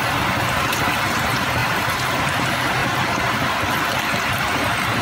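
Pot of miso sinigang broth boiling steadily: an even bubbling hiss.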